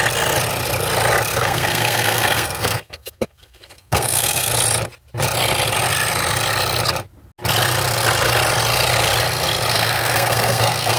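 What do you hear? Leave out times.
Scroll saw running and cutting through thin wood: a steady motor hum under the rasp of the fine blade.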